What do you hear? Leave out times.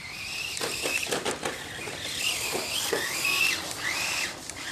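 Radio-controlled Kyosho Outrage truck's Titan 550 12-turn brushed electric motor and drivetrain whining, rising and falling in pitch again and again as the truck speeds up and slows down, over the hiss of its tyres on wet concrete.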